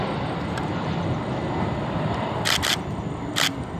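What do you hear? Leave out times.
Boeing 767-300F cargo jet on final approach: a steady rushing jet noise, slowly fading.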